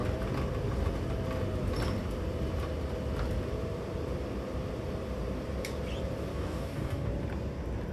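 Diesel engine of a New Flyer Xcelsior XD60 articulated bus running steadily, a low rumble with a faint whine over the first two seconds and a couple of light clicks.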